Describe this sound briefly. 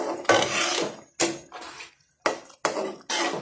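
A spatula stirs soya chunks into a thick curry in a metal pan, making a run of scrapes and knocks against the pan with wet squelching.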